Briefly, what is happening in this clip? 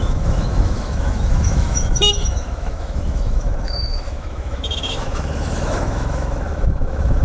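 Ride on a Bajaj CT 110's 115cc single-cylinder motorcycle, wind rumbling on the microphone over the engine.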